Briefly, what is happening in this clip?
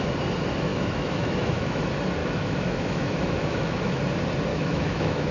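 Inside an R160 subway car on the move: the steady running noise of the train's wheels and running gear, even throughout.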